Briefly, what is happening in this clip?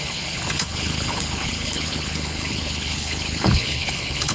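Steady low rumble with a few short thumps and two sharp knocks as a long-handled landing net and line are worked from a boat to land a hooked catfish.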